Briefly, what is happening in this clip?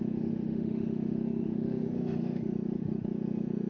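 Motorcycle engine running steadily at cruising speed, with wind and road noise underneath.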